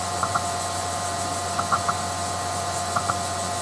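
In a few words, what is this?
electrical hum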